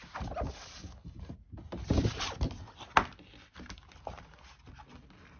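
A large folding laminated game mat being turned over and laid back down on a table: irregular rustling of the stiff coated sheet, with a few sharp knocks and slaps in the middle as it lands and is smoothed out.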